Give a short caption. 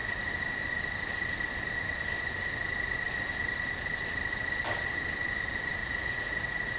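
Crickets trilling in one continuous, steady high tone.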